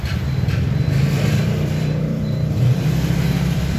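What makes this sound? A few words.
vehicle engine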